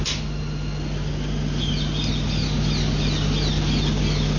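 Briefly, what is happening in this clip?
Small machined metal parts clicking against each other as they are fitted together by hand.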